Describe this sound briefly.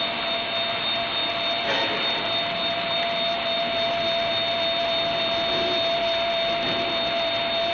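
Induction hardening machine running as a shaft scans through the heating coil: a steady whine holding two pitches, one middle and one high, over the hiss of the quench water spraying onto the hot shaft.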